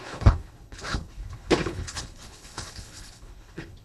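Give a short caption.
Trading cards and a cardboard box being handled on a tabletop: irregular taps and knocks as cards are set down and a sealed box is slit open with a box cutter.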